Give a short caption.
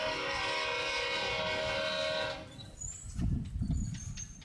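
Freight train passing close by.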